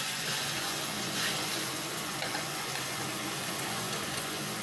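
Pieces of char siu pork sizzling in melted sugar and dark soy-based sauce in a stainless steel pot, stirred with wooden chopsticks that tap the pot sharply a couple of times. A faint steady hum runs underneath.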